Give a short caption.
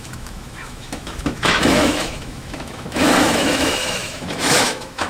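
Irregular knocks, clanks and scraping of hand demolition: metal siding and an old window being pried, pulled and rattled off a mobile home's exterior wall, with a few longer scraping rattles between the sharp knocks.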